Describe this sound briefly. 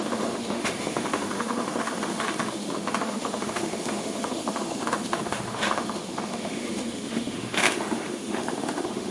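Balls rolling around the plastic tracks of circular cat scratcher toys as kittens bat at them: a steady rolling rattle with sharp clicks and knocks now and then.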